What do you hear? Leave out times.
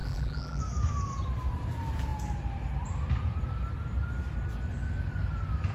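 Emergency-vehicle siren wailing.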